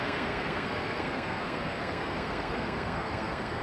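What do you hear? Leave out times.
Ocean waves breaking and washing up a flat sandy beach.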